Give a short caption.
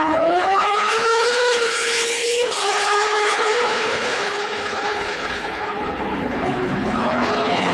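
Superbike racing motorcycle engines at high revs passing on the track. The pitch falls.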